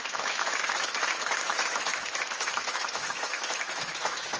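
Audience applauding, many hands clapping steadily, easing off slightly near the end.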